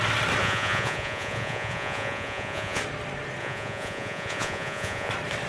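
Cardboard shipping box being opened by hand: taped flaps pulled apart with rustling and scraping of cardboard and a few light knocks, over a steady background hum.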